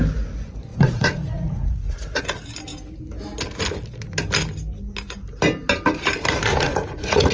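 A metal spoon stirring thick crab curry in a metal pot, clinking and scraping against the pot in irregular knocks, with one sharper knock about five and a half seconds in.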